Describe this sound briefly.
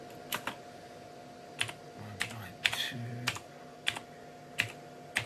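Slow, uneven typing on a Chicony KB-5191 mechanical keyboard: about a dozen separate key clicks as a ping command with an IP address is typed. A faint steady hum runs underneath.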